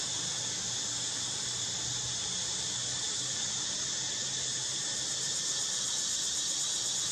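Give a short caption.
Steady outdoor background noise with a steady high-pitched drone and a low engine hum.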